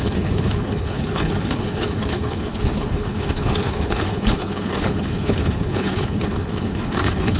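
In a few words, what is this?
mobility scooter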